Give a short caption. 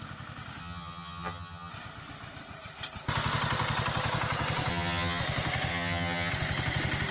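Single-cylinder diesel engine of a Kentavr MB 1010DE-6 walk-behind tractor running steadily under load while it pulls a rake attachment along the potato rows.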